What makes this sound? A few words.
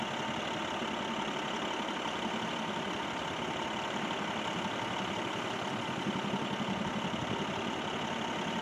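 engine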